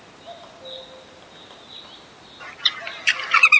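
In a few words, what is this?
bird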